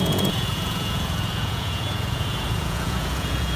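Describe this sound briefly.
Many motorcycle engines running together in a slow-moving rally.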